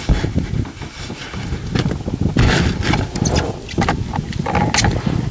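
Irregular light knocks and rustling on a small plastic boat, with a sharp click about two and a half seconds in and two more near the end.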